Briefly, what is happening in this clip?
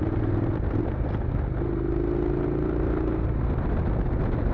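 Honda NC700's parallel-twin engine pulling the motorcycle along a gravel track.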